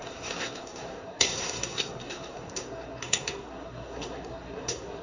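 Metal fork clinking against a ceramic plate as it cuts through an omelette. There is a sharp clink about one and a half seconds in, a quick cluster of clinks a little after three seconds, and one more near the end.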